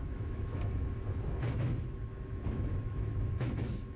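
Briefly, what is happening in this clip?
Hankyu 7000-series electric train running on the Kobe Line, heard from inside the front car.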